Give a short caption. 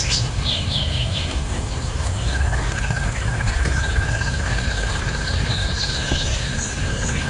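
Outdoor bush ambience: many small birds chirping and calling.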